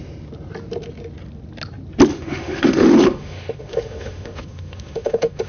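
Knocks and clatter of a fishing-pole rest being lifted and set back down on the harbour steps: a sharp knock about two seconds in, then a loud rattling scrape around three seconds, with smaller clicks between.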